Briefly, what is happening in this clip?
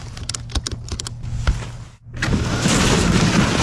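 Clicks, knocks and fabric rustling of camping gear being loaded onto plastic sleds and strapped down.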